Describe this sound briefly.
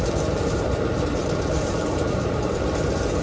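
Dexter T900 commercial front-load washer spinning its drum at speed: a steady motor hum with the rush of the turning drum, running without pauses or reversals.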